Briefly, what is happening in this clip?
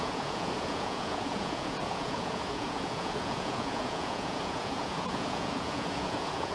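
Small forest waterfall cascading over boulders into a rocky stream: a steady, even rush of water.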